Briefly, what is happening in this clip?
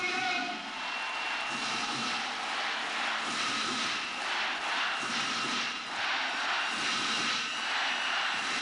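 Large arena crowd cheering and shouting as one steady din, with no single voice standing out.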